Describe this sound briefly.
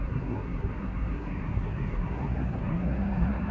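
Steady low rumble of street traffic, with a vehicle engine's hum that swells a little now and then.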